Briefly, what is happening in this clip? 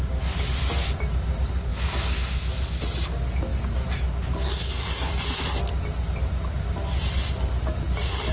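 Instant ramen noodles being slurped from a cup with chopsticks.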